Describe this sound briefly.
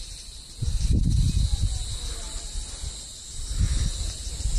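Wind buffeting the microphone in irregular gusts.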